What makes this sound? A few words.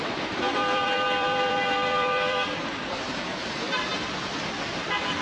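traffic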